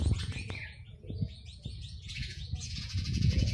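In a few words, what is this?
sparrow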